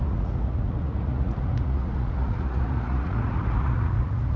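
City street traffic: a steady wash of passing road vehicles with a low rumble, swelling briefly about three seconds in as a vehicle goes by.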